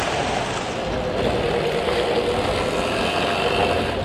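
Husqvarna EE5 electric motocross bike being ridden: the electric motor's whine wavers up and down with the throttle and drops near the end, over a low rumble.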